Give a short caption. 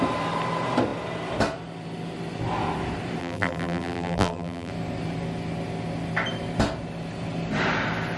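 Haas EC-500 horizontal machining center running with a steady machine hum.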